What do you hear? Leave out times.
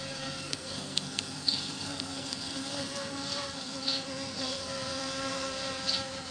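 Bees buzzing steadily as they forage among a flower's stamens.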